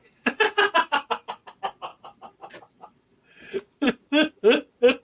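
A man laughing: a run of quick pitched 'ha' pulses that fades away over about two and a half seconds, then a second burst of laughter near the end.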